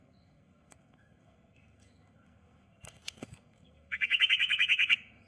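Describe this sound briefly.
Common iora (cipoh) singing.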